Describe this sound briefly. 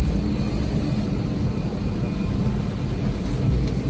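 Steady low hum inside a parked airliner's cabin while passengers are getting off, with a few short sharp knocks and a faint murmur of voices.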